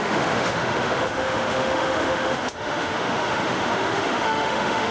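Steady rushing hiss of air in a Bombardier Q400 airliner cabin during boarding, broken by a brief dip about two and a half seconds in, with a faint held tone in the first half.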